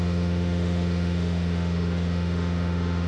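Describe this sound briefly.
Airboat's engine and propeller running steadily at an even speed, with two brief slight dips in speed.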